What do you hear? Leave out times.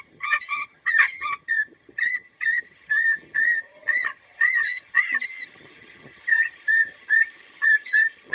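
Umbrella cockatoo calling.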